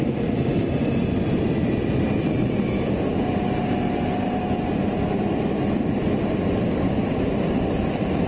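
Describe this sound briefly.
Can-Am Renegade 800R ATV's V-twin engine running at road speed, a steady drone that drifts gently up and down in pitch.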